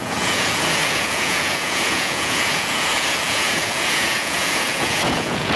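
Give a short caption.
Great Western Railway Hitachi Intercity Express Train passing at speed close by: a steady, loud rush of wheels and air.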